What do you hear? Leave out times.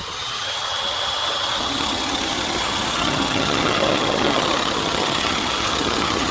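Makita sheet metal nibbler cutting aluminium sheet.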